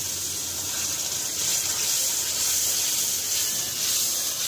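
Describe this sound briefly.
Ground masala frying in hot oil in a kadhai: a loud, steady sizzle that bursts up just after the spices go into the oil, eases a little.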